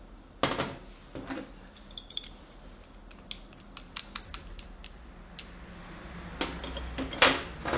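Small glass ingredient dishes and wooden chopsticks clinking and tapping against a glass mixing bowl and a stainless steel counter while ingredients are added: a few clinks, one with a brief ring, then a run of light ticks, and two louder knocks near the end.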